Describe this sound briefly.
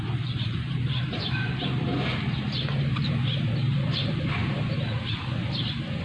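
Birds chirping outdoors.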